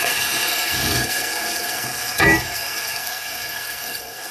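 Steak frying in butter in a cast-iron skillet, a steady sizzle that slowly grows quieter. About two seconds in there is one sharp clink of a metal fork against the pan.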